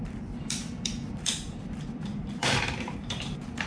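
Hands handling computer gear on a desk: a few sharp clicks and clacks, the loudest about two and a half seconds in, over a steady low hum.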